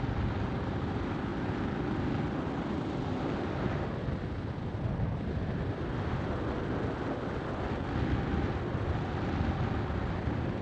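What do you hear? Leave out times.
Motorcycle engine running steadily while riding, mixed with wind rushing over the microphone.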